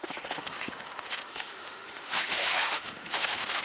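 Asphalt shingles being handled and slid across roofing underlayment: scattered light ticks and crackles, then two rasping scrapes of the gritty shingles in the second half, the first the longer and louder.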